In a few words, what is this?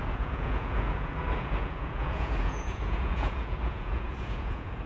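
traffic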